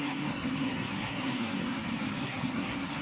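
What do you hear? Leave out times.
JCB backhoe loader's diesel engine running steadily with a low, even hum.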